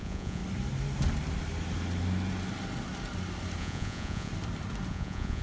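Saab 9-3 1.9 TiD diesel engine running steadily while the car drives, heard from inside the cabin, with one short click about a second in.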